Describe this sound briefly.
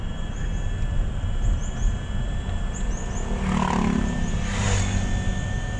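Van driving on the road, heard from inside the cabin: a steady low rumble of engine and tyre noise.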